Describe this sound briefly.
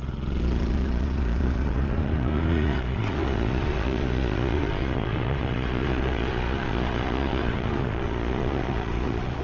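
Exhaust and engine of a Honda Super Cub C125, a single-cylinder 125 cc four-stroke motorbike, running while it is ridden.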